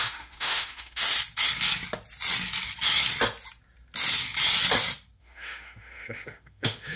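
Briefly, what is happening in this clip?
Mini toy-grade RC drift car driven in short throttle bursts on a plastic cutting mat: its small electric motor whirs and its hard tyres hiss as they slide. There are about seven bursts.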